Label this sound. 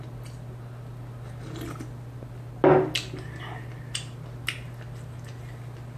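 mug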